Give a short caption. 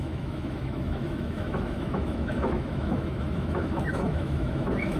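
Electric commuter train heard from inside a carriage while running along the track: a steady wheel-and-rail rumble.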